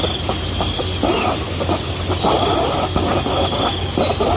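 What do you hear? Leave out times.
Outdoor ambience: insects buzzing steadily at a high pitch.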